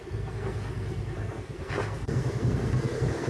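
Steady low drone of the brigantine's motor as the ship runs under power, growing louder about one and a half seconds in, with wind rumbling on the microphone.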